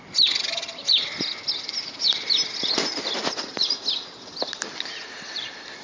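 Small birds chirping, a rapid series of short, high, downward-sliding chirps that keeps going, with a couple of sharp clicks about two and a half and four and a half seconds in.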